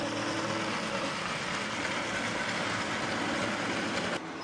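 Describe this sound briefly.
Model railway locomotive running along the track.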